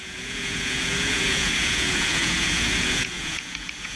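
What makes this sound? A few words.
snowmobile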